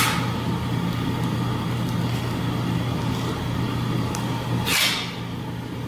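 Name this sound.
tile adhesive scraping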